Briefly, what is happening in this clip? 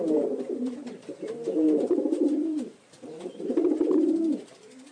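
Domestic pigeons cooing, low coos repeating over and over and overlapping one another.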